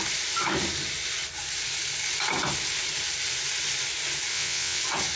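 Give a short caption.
Vegetables sizzling steadily as they stir-fry in olive oil in a frying pan. A utensil stirring them gives occasional short scrapes and knocks, with a louder pair late on.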